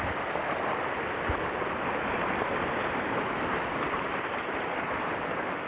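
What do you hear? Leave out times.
Sea surf washing and breaking against a rocky shoreline: a steady rushing noise that swells and eases. A few sharp clicks stand out over it.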